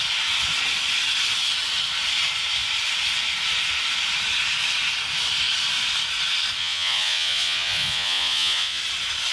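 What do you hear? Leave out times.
Cutting torch hissing steadily as it burns through a steel anchor chain link.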